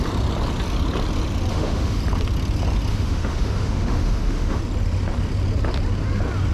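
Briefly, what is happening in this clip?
Outdoor ambience on a paved path while the camera-holder walks.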